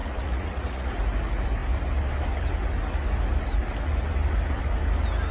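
Steady background noise: a low rumble under an even hiss, with no clear bird call.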